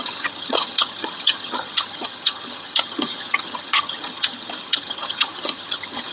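A steady, even series of sharp clicks, about two a second.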